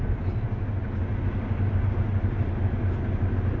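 Steady low engine hum and rumble, as heard from inside a vehicle.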